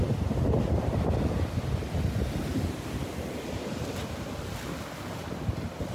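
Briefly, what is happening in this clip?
Gulf of Mexico surf breaking and washing up the beach, with wind buffeting the microphone.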